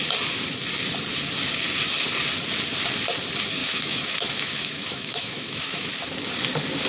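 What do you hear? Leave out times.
Sliced shiitake mushrooms and julienned carrots sizzling steadily in a nonstick wok while a wooden spatula stirs and turns them, with occasional sharp taps and scrapes of the spatula against the pan.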